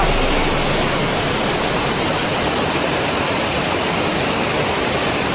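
Steady rush of a curtain waterfall pouring down a cliff face and a fast river churning over rocks below it. A man makes a brief vocal sound at the very start.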